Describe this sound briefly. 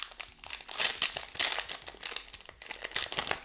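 Foil wrapper of a Pokémon trading card booster pack crinkling and tearing as it is ripped open by hand.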